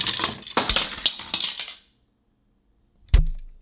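Keys and metal clips jangling and clinking on a wall key rack for about two seconds as they are handled. After a short silence comes a single sharp knock with a dull thump.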